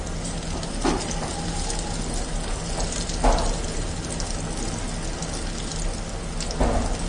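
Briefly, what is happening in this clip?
Spinach and potato pakoras deep-frying in hot oil: a steady sizzle.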